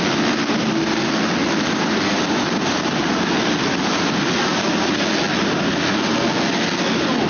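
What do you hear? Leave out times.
Several motocross bikes racing round an indoor supercross track, their engines blending into a loud, steady drone that fills the arena.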